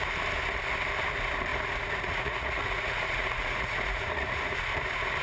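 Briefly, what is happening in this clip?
Motorcycle engine running steadily at highway cruising speed, with wind rushing over the bike-mounted microphone.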